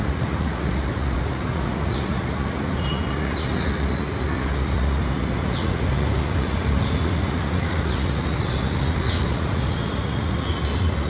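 Steady background noise, with short, high, falling chirps every second or so.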